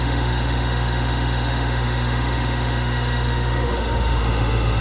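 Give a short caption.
Bench grinder's wire wheel running with a steady hum.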